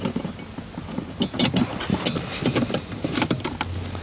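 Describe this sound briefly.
Irregular clicks, taps and knocks of a hand tool and plastic and metal parts being handled while a bolt is done up on a bracket under a car's dashboard.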